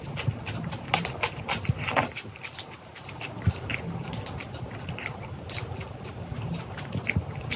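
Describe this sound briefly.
Chewing and crunching of raw cucumber.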